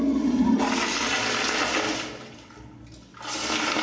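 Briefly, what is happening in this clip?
Helvex flushometer toilet flushing: water rushes through the valve and bowl in two loud surges.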